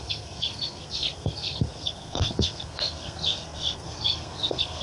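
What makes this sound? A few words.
bird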